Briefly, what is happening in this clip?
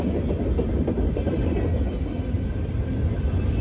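Freight cars of a CSX manifest train rolling past on the track.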